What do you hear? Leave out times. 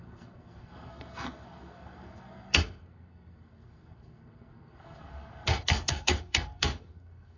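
Cheap Apevia computer case fan running with a low hum, the owner says failing and growling since it was cleaned, broken by loud sharp clacks.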